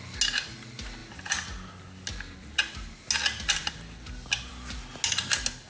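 Irregular metallic clicks and clinks of a wrench working a bolt on a motorcycle front-fork clamp while the bolt is tightened to lock the fork in place. There are about a dozen sharp ticks, some in quick clusters.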